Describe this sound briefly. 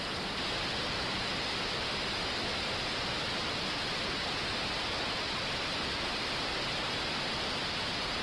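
Loud, steady rush of pressurised air flowing through an APU bleed valve on a test rig, with a faint thin whistle in it.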